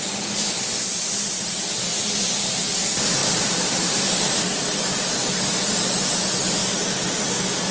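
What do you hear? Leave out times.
Compressed-air spray gun hissing steadily as it sprays chrome solution, over a steady low hum.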